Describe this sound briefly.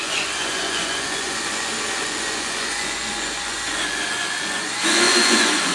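Cordless drill with a Phillips bit driving a screw through a washer into an aluminium diamond plate rocker panel.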